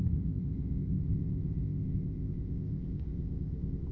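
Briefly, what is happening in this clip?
Boeing 737-500 cabin noise heard from a window seat over the wing on descent toward landing: a steady, loud rumble of the CFM56-3 engines and airflow, with a faint steady whine above it.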